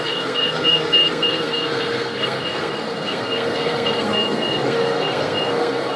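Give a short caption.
Volvo refuse truck reversing: its reversing alarm sounds a steady run of high beeps over the diesel engine running, growing louder as the truck comes closer.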